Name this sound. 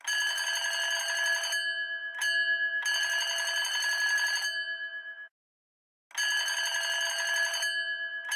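bell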